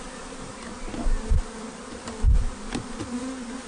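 Honeybees buzzing around an open hive, a steady drone. A few short low thumps, loudest about two and a half seconds in, and a sharp click about three seconds in.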